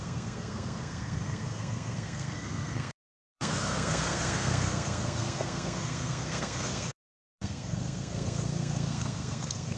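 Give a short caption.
Steady outdoor background rumble and hiss.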